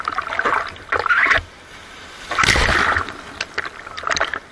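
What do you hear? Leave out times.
Sea water sloshing and splashing in the surf.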